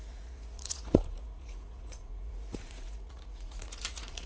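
Plastic packaging crinkling and rustling as it is handled, with a few light clicks and one sharp knock about a second in.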